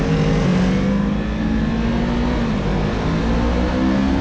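Yamaha YZF-R3's parallel-twin engine running, its pitch rising and falling gently with small changes in revs.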